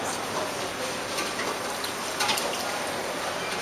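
Water trickling steadily along a concrete street drain, with a few light clicks about two and a half seconds in.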